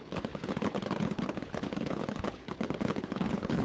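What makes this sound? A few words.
fireworks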